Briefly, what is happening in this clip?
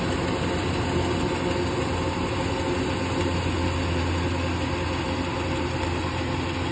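Kubota DC-105X rice combine harvester's diesel engine running steadily at a constant pitch while the machine cuts and threshes rice.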